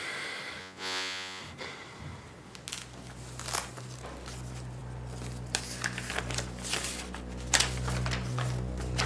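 Two heavy breaths, then a sheet of paper being handled and unfolded, crackling and crinkling in short irregular bursts. A low steady drone of the film score comes in about two seconds in underneath.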